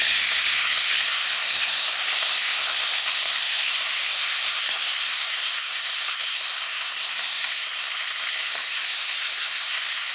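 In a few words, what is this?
frying fish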